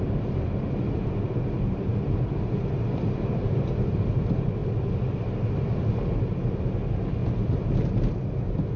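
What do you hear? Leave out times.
2023 Jeep Compass e-Hybrid driving, its 1.5-litre four-cylinder petrol engine and the road making a steady low rumble and hum.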